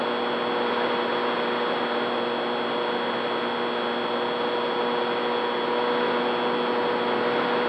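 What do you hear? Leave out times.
Radio-controlled model plane's motor and propeller running with a steady whine, heard from a camera on board, with wind rushing over the airframe.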